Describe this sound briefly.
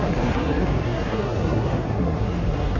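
Sea surf breaking and washing against rocks, with wind buffeting the microphone.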